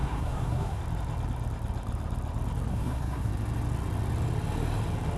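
Harley-Davidson Sportster Iron 883's air-cooled V-twin running steadily at low speed, its exhaust rumble echoing inside an underground parking garage.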